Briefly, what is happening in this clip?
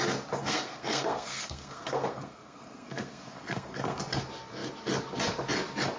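Edge beveler shaving the edge of 3 mm vegetable-tanned leather.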